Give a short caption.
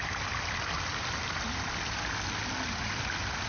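Small pond waterfall splashing and trickling steadily into the pool.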